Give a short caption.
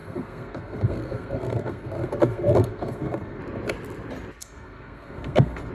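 Hand screwdriver turning screws into a 3D-printed plastic mount: irregular scraping and handling noise with scattered small clicks and knocks of metal on plastic.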